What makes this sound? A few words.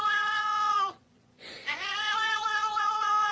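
cat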